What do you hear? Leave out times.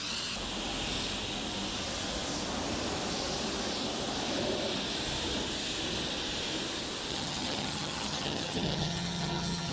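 High-pressure washer lance at a car wash spraying water onto a car, a loud steady hiss over a low rumble.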